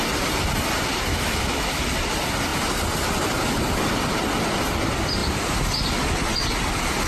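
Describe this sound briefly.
Wind buffeting the microphone, a gusty low rumble, over the steady wash of ocean surf.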